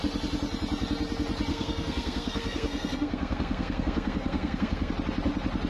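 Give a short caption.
Engine of a home-built mobile circular sawmill running steadily, driving the saw blade, with an even rapid pulse that holds throughout.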